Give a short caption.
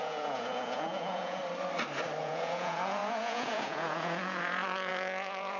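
A World Rally Car's turbocharged engine driven hard on a stage, its pitch falling and rising as it brakes and changes gear.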